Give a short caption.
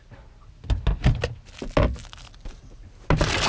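Clunks and rattles of anchoring gear on a sailboat.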